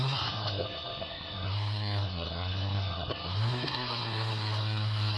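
Off-road buggy's engine working hard as it climbs a steep rocky slope. The revs drop and pick up again twice, then hold steady.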